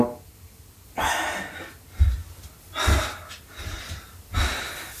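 A man breathing hard, with several heavy, noisy breaths a second or so apart: he is out of breath from the exertion of throwing a balloon at a wall. Two soft low thumps come near the middle.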